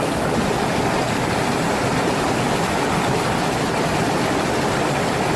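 Small waterfall on a mountain stream: water pouring over a rock and splashing into the pool below, a steady, even rush.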